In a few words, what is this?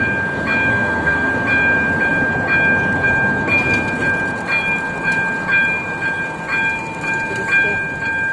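crossing bell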